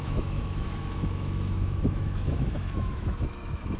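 Wind buffeting the microphone over the steady drone of a boat motor running while trolling, with a few light knocks.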